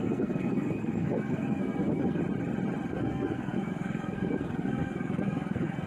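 Motorcycle running along at a steady pace, heard from on the bike, with a dense rumble of engine, road and wind noise that eases slightly near the end.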